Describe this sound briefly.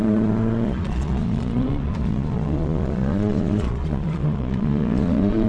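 Nissan S15's engine heard from inside the cabin while drifting, revving up and down again and again as the throttle is worked through the corners.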